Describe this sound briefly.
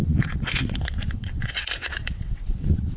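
Aluminium climbing gear clinking and jangling as a bunch of wired nuts on a carabiner is handled and sorted.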